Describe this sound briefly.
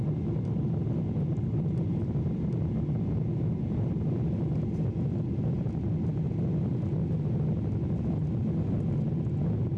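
Steady cabin noise inside a Boeing 747-8 on approach with flaps extended: an even, deep rush of airflow and engine noise that holds constant throughout.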